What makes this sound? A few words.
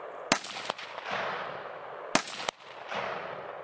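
explosion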